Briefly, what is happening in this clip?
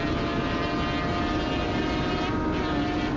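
1970 Honda CB500 Four's air-cooled inline-four engine recorded onboard at racing speed, with wind rush over the microphone.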